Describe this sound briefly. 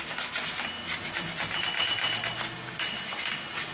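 Aerosol spray can fired at a rusty truck rear wheel hub in a string of short blasts.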